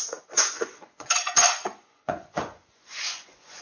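Metal utensils and stainless steel clinking and scraping on the counter: several sharp clinks, with one short metallic ring about one and a half seconds in.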